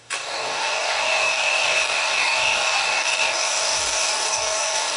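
Pic Air Cube compressor nebuliser, with its tubing and nebuliser cup fitted, starts with a click about a third of a second in. Its compressor then runs steadily.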